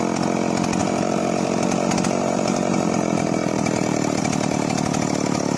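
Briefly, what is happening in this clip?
Newly assembled two-stroke chainsaw engine running on test, idling while its carburettor screws are being adjusted.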